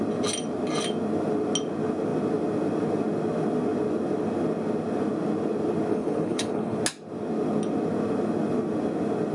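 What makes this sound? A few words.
hammer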